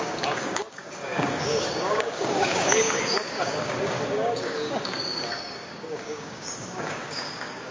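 A table tennis ball clicking off the bats and table, with a few sharp hits about half a second in and more near the end. In between, voices carry through the large hall and a few short high squeaks are heard.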